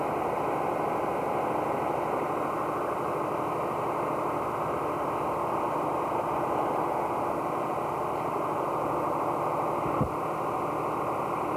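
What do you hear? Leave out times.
Steady drone of an engine running at idle.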